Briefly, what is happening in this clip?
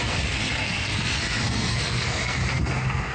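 Road traffic on a slushy street: car engines, with tyres hissing through wet snow as vehicles pass.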